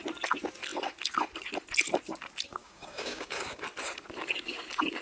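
A person chewing and biting mouthfuls of kung pao chicken with king oyster mushroom close to the microphone: irregular short mouth clicks and smacks.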